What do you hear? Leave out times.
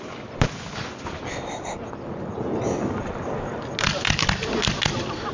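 Professional aerial fireworks shells launching and bursting.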